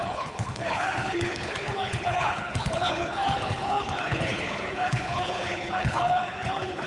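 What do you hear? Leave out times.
Many footballs being dribbled and kicked on a wooden gym floor, a scatter of irregular soft thuds and knocks, with children's voices calling out over them, all echoing in a large hall.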